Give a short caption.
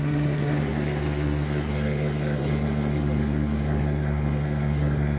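Taiwan Railway DR3000 diesel multiple unit's diesel engines running hard under full power as the train pulls out close by, a thick, deep, steady engine drone.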